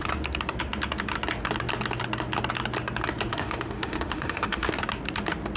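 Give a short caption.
Stock Keychron K4 mechanical keyboard with Gateron Red linear switches being typed on: a steady, irregular clatter of keystrokes.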